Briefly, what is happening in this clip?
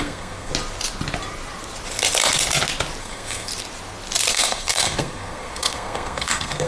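Fresh long green peppers being cut into pieces with a small paring knife.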